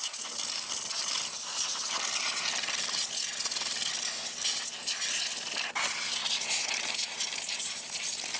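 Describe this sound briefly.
Compressed air hissing from a tool on an air hose, played over steel wheels.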